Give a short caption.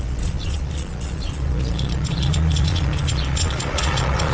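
Many small clicks and light rattles from handling a bicycle dropper seatpost and its cable as it is fitted into the frame's seat tube, over a low handling rumble.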